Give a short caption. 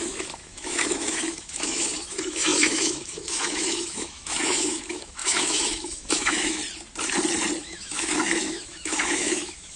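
Cow being milked by hand.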